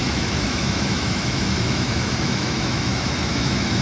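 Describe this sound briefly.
Boeing 747 freighter's jet engines running at taxi power as it rolls along the taxiway: a steady rush of engine noise with a faint high whine.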